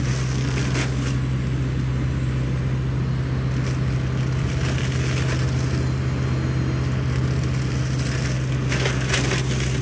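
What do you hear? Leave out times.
Sany SY50U mini excavator's diesel engine and Mongo hydraulic flail mulcher running at a steady drone.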